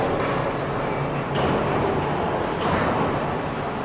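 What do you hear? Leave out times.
Heavy-gauge roll forming machine running as it forms 6 mm steel into a U channel.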